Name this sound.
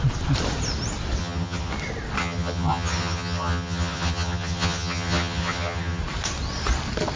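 axe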